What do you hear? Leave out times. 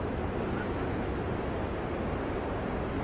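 Steady rush of breaking ocean surf, an even wash of whitewater with no single crash standing out.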